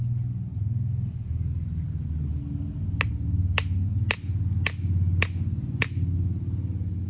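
Claw hammer tapping a fossilized clam held in the hand, trying to crack it open: one sharp tap at the start, then six evenly spaced taps about half a second apart from about two and a half seconds in. A steady low rumble runs underneath.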